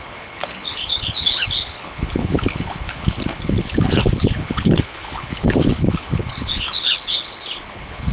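Water sloshing and splashing in a shallow inflatable paddling pool as a dog wades and another noses in the water, in irregular bursts, loudest in the middle. Birds chirp twice in the background.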